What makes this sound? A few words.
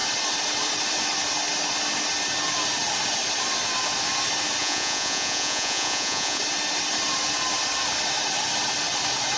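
CNC router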